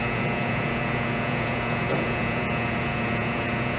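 Vacuum pump running steadily, a constant hum and hiss as it holds the lamination bags drawn down over a prosthetic socket layup. A few faint small ticks sound over it.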